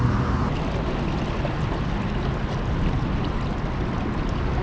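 Water rushing and gurgling along the hull of a fishing kayak under way, a steady wash of noise.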